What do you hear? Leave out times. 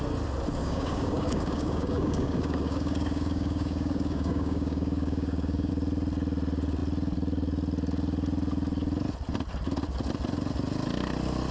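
Yamaha Raptor 700R quad's single-cylinder four-stroke engine, breathing through a full CT Racing exhaust, running under way with the revs climbing and dropping several times as the throttle is worked.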